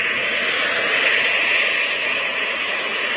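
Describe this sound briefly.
A Dassault Rafale fighter's twin turbofan jet engines on landing approach: a rushing jet noise with a high whine that grows louder as the jet nears.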